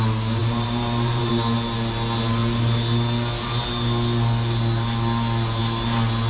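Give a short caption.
Air-powered dual-action sander running steadily against body filler on a car's quarter panel: a constant hum with a hiss of air over it.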